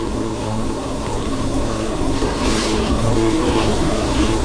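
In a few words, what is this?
hum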